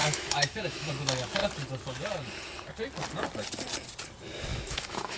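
Indistinct low-voiced talk, with scattered clicks and light handling noise.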